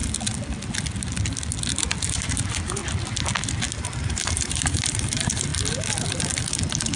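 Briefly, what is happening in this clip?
Wood fire of logs and birch bark crackling in a steel fire bowl: an irregular run of small sharp pops and snaps over a faint, steady low noise.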